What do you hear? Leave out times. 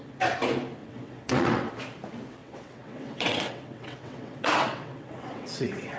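Sharp knocks and clunks of things being handled around a kitchen, about six of them spread through the stretch, each dying away quickly.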